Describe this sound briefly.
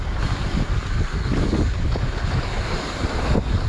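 Wind rushing over the microphone of a mountain biker riding down a trail.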